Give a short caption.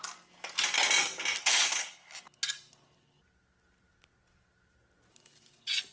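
Aluminum pieces being handled against a steel vise and a steel welding table.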